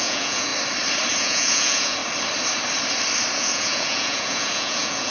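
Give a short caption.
Radio-controlled scale Hughes 500 model helicopter spooling up on the ground as its main rotor comes up to speed.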